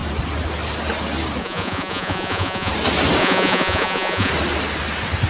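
Sea surf washing onto a pebble beach: a steady rush of waves, with one wave swelling louder about three seconds in and then fading.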